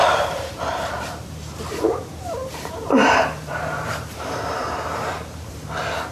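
A person breathing near the microphone, with two short, louder voiced exhales falling in pitch: one just after the start and one about three seconds in, with softer breaths between.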